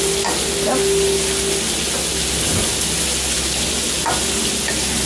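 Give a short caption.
Vegetables and bean sprouts sizzling steadily in a frying pan as a wooden spatula stirs them. A few light clacks of the spatula against the pan come through.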